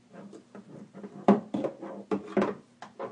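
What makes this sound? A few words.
toy kitchen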